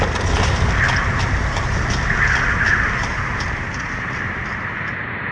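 Wind rumbling on the microphone outdoors, with an even hiss and a run of light ticks about three a second that thin out near the end.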